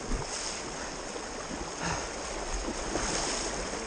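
Small stream rushing steadily around someone wading through it against the current.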